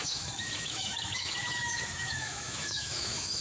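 Roosters crowing faintly, with long drawn-out calls, among other birds' short high chirps.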